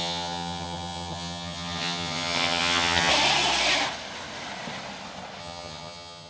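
Toyota Land Cruiser Prado 150's engine revving hard under load as it drives up a steep snowy, muddy slope. From about two seconds in, a loud rushing hiss of tyres spinning and scrabbling in snow and mud joins it. Both fall away sharply about four seconds in, leaving the engine running quieter: the climb has stalled.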